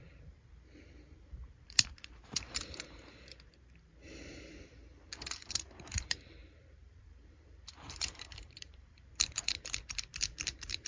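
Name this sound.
plastic bag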